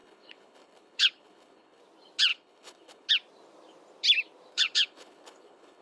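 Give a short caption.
House sparrow chirping.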